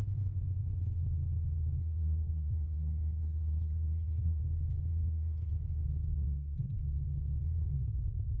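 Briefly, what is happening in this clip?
Heavy, steady wind and road rumble on a camera mounted low on a OneWheel electric board as it rolls along a paved path.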